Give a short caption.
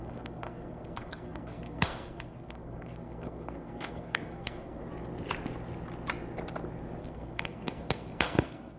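Kitchen shears snipping through boiled lobster claw shell, with the shell cracking as it is pulled apart by hand: irregular sharp snaps and cracks.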